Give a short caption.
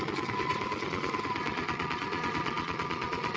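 Kubota RT-series two-wheel tractor's single-cylinder diesel engine running steadily while pulling a trailer, with rapid even chugging and a faint steady whine over it.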